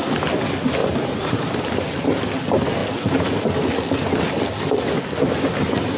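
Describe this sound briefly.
A crowd of people walking on a floating pontoon walkway over water: many footsteps knocking irregularly over a steady background of noise.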